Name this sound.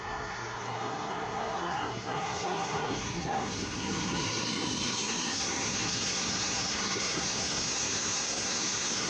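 passenger train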